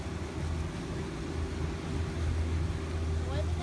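A small boat's motor running steadily at cruising speed, a constant low hum, with wind and water rushing past the open hull.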